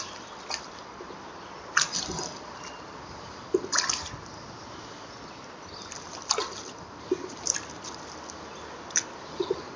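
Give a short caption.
River water dripping and plopping at the rocky edge.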